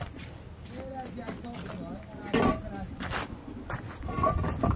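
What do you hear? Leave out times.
Hollow concrete blocks being handled and stacked, sharp irregular knocks of block set down on block.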